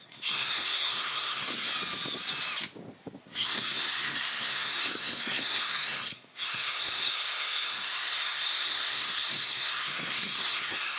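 Cordless drill running against a car's wheel hub, cleaning corrosion off the hub face, in three long runs with a steady whine, stopping briefly about two and a half seconds in and again about six seconds in.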